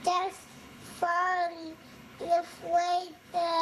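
A toddler girl singing to herself in a high voice without clear words: a string of short held notes, each sagging slightly in pitch, with brief gaps between them.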